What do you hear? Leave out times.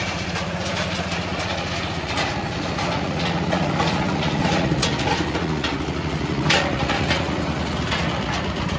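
Engine-driven corn thresher running: a steady engine drone under a hiss of shelled kernels spraying out.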